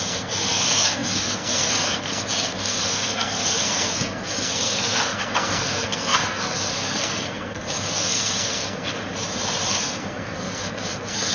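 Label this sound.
mop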